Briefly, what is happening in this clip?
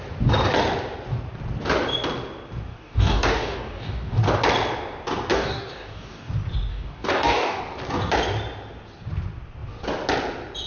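Squash rally.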